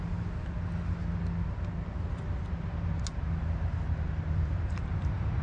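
Steady low rumble of road traffic, with a single sharp click about three seconds in.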